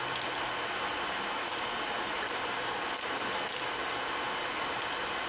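Light, scattered clicks and taps of two small keychain pocket knives, a SOG key knife and a Victorinox Swiss Army Classic SD, being shifted in the fingers and knocked against each other, over a steady hiss.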